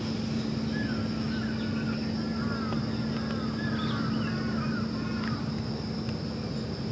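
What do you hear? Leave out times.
Outdoor late-summer ambience: insects drone steadily on one high note, small birds chirp in quick runs of short notes, and a low steady mechanical hum sits underneath.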